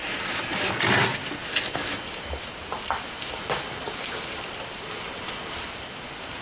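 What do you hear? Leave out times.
Frilled lizard taking prey from metal tweezers.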